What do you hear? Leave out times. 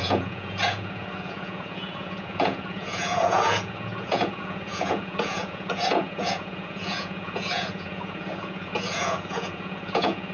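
Flat metal spatula scraping and stirring gram flour roasting in ghee in a metal kadhai, with irregular rasping strokes against the pan: besan being roasted until its colour changes.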